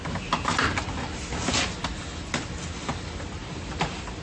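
Scattered light clicks and taps as a cordless drill with a 10 mm socket is handled and fitted against the transmission pan bolts, over a faint low steady background noise.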